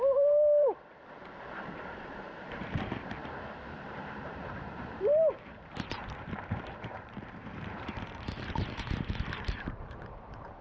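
A man lets out a loud, held whooping yell near the start and a short rising one about five seconds in, over the steady rush of a waterfall. From about six seconds on, water drops from the spray crackle and patter on the camera.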